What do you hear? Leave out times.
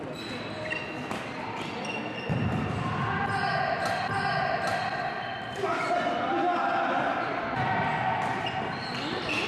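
Sharp racket strikes on a shuttlecock during a doubles badminton rally, with shoe squeaks and footwork on the court floor, echoing in a large sports hall. Voices are heard throughout.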